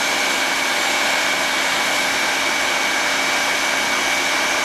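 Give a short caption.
Hot air plastic welding gun running steadily, its blower pushing hot air through a speed-weld nozzle while HDPE welding rod is fed onto the seam.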